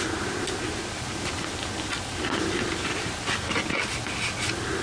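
Pages of a small glossy paper booklet being turned by hand: quiet rustles and flicks, with the sharpest page snap about halfway through and a few more near the end.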